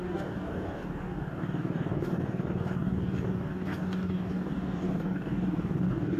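Westland Sea King helicopter in flight: the rapid, even beat of its main rotor over the steady drone of its twin turbine engines, growing louder about two seconds in as it comes round.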